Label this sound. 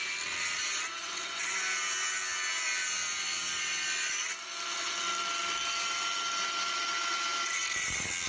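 angle grinder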